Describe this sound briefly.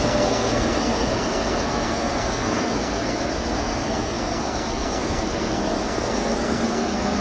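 Meitetsu electric train running slowly through the station.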